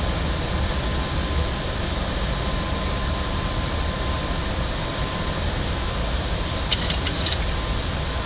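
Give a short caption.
Steady cockpit noise of a Boeing 737 MAX 8 in the climb: airflow and engine noise with a low rumble and a faint steady whine.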